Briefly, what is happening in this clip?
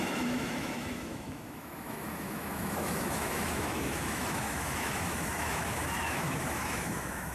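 Regional Express train of double-deck coaches, pushed by a class 112 electric locomotive, running in past the platform: the wheels clatter over the rail joints, with a steady low hum beneath.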